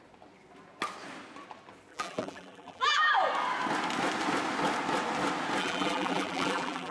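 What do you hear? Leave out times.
Badminton rally: about eight sharp racket strikes on the shuttlecock at uneven gaps, with shoe squeaks on the court.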